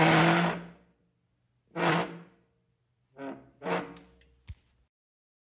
moving a chair out
Taking out a chair aggressively
chair, move, OWI, screeching, sit, sitting